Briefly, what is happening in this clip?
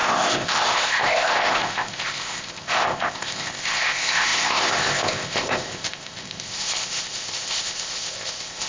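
Fish sizzling as it cooks.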